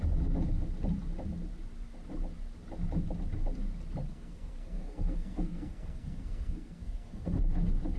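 Water slapping and lapping against the hull of a motorboat stopped at sea, in irregular low knocks, loudest about half a second in and again near the end.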